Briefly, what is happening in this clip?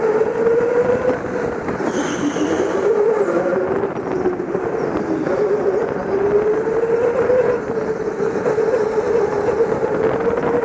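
Go-kart motor heard from on board the kart, its pitch rising and falling over and over as the kart speeds up on the straights and slows into the corners.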